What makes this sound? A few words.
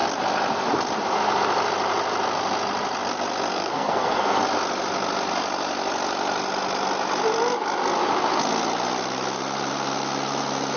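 tractor engine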